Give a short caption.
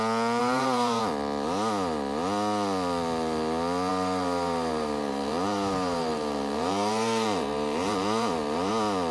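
Chainsaw cutting through a tree limb, its pitch rising and falling over and over as it works through the wood.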